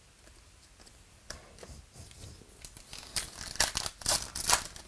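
A foil trading-card pack wrapper being ripped open by hand, heard as a quick run of short, crinkly tearing sounds from about three seconds in. Before that come only a few faint clicks of cards being handled.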